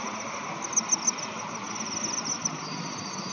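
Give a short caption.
Natural outdoor ambience: a continuous run of rapid, high-pitched chirping over a steady hiss, with a few louder clusters of chirps.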